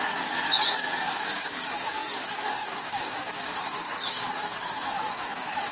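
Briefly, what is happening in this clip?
Steady, high-pitched insect chorus.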